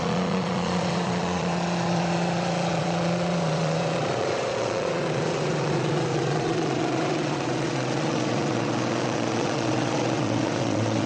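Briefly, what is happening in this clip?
Turbocharged International Harvester farm tractor's diesel engine running under full load while pulling a weight-transfer sled. Its note falls steadily as the sled's weight builds and bogs it down.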